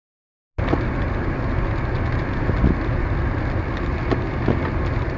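Silent for the first second, then the steady noise of a car driving on a wet road, heard from inside the car, with a few light ticks.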